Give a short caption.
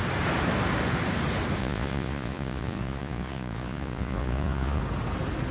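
Pacific surf.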